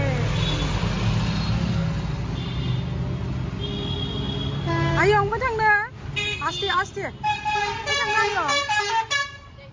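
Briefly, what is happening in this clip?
Street traffic noise and the low road rumble of a moving open electric rickshaw, with vehicle horns tooting.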